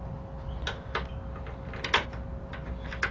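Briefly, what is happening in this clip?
A few scattered light metallic clicks and taps as a Toyota Tacoma tail-lamp mounting bolt is handled and started by hand into its hole, over a low steady background rumble.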